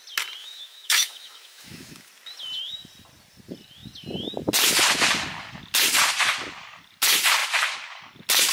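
Four suppressed rifle shots, about a second and a quarter apart, from an AR-15-style rifle whose .223 suppressor is deliberately misaligned on a stop nut, so that each bullet strikes the suppressor's baffle core. Two sharp clicks come about half a second in, before the shots.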